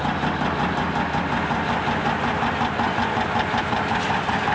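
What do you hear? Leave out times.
Etec 888 high-reach demolition excavator running under load, its engine and hydraulics working the boom, with a steady whine over the engine note.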